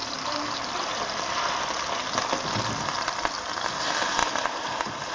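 Hake mince cutlets sizzling in hot oil in a frying pan, a steady hiss, with a few light clicks of a fork turning them.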